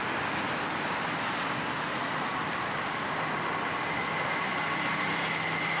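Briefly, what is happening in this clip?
Steady city street traffic noise from passing motorbikes and cars.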